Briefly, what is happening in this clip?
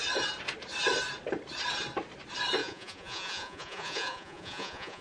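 Goat being hand-milked.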